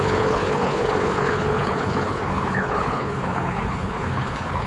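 Steady traffic noise with the even drone of a running engine.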